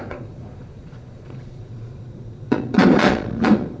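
Metal gas-range burner parts being set down on the cooktop: after a quiet stretch, a quick run of four or five light clinks and scrapes starting a little under three seconds in, as a burner cap is seated on its base.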